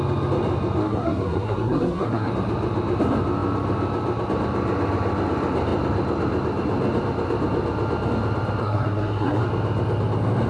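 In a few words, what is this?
diesel railcar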